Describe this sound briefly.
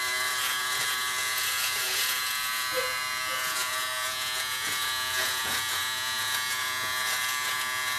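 Remington Wetech PF7580 foil electric shaver, stubble guard fitted, running continuously with a steady buzzing hum as it is worked over beard stubble on the face and jaw.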